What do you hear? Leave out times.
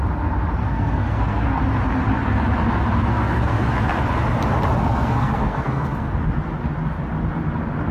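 Street traffic noise: a steady low rumble.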